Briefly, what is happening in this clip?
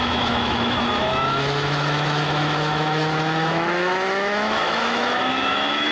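Yamaha Fazer 1000 (FZ1) inline-four engine heard onboard at speed, its revs falling off and climbing again several times as the rider brakes, changes gear and accelerates, over steady wind noise.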